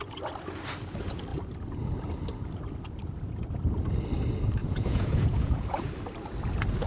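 Low, uneven wind rumble on the microphone, with a few faint clicks and rustles as hands work at the feeder rig.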